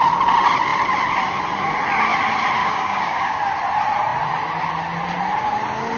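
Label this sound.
tyres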